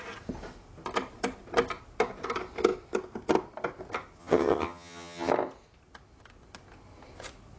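Hands working a hoverboard's plastic shell: a quick run of small clicks and knocks, the last and loudest about five and a half seconds in, then quieter handling.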